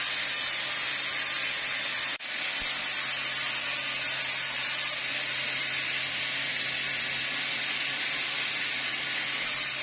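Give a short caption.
Large band sawmill running steadily, its blade cutting through teak logs, with a continuous harsh, noisy sawing sound over a low machine hum.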